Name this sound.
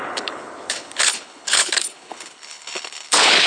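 rifle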